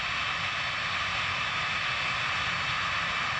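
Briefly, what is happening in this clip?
The four D-18T turbofan engines of an Antonov An-124-100 taxiing: a steady jet whine with several high held tones over a continuous rushing noise.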